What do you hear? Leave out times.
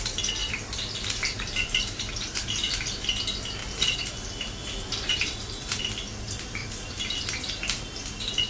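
Hands patting and rolling a minced-chicken cutlet in dry breadcrumbs on a steel plate: a rustling crackle of crumbs with many small clicks and ticks.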